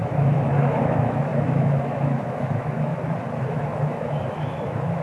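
Steady low rumble with a hiss over it, like distant traffic or wind, with no distinct events.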